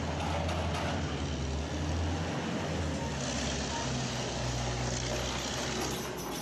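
Diesel engines of a Tata road roller and a Komatsu excavator running with a steady low hum, with a sudden louder burst near the end.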